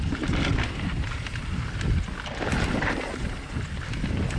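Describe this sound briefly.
Mountain bike riding down a dirt singletrack: wind rumbling on the camera microphone over the noise of the tyres on loose dirt, with sharp knocks and rattles from the bike over bumps now and then.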